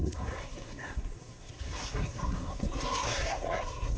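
Low rumble of wind and body movement on a chest-mounted GoPro's microphone, with indistinct voices talking throughout.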